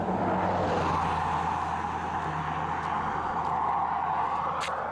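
A motor vehicle driving along the road: steady tyre noise over a low engine hum, swelling over the first second and then holding.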